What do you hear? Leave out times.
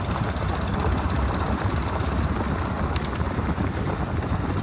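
A vehicle on the move: steady road and engine noise with no clear pitch.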